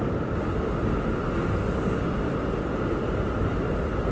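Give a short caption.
R179 subway train running at speed through a tunnel, heard from inside the front car: a steady loud rumble of wheels on rails, with a faint steady high tone over it.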